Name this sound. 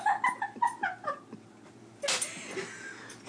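pet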